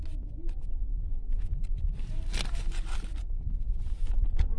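Newborn puppies suckling at their mother dog's teats: faint squeaks and small smacking clicks over a steady low rumble. There is a burst of hiss about two and a half seconds in, and a short rising whimper near the end.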